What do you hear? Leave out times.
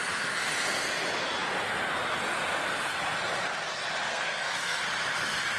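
Cessna Citation Bravo's twin turbofan engines running at low power, a loud steady whine with rushing hiss as the business jet rolls slowly on the runway.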